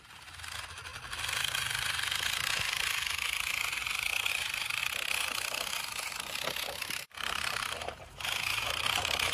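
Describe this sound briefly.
Small electric motor and plastic gearbox of a toy RC truck whirring and buzzing.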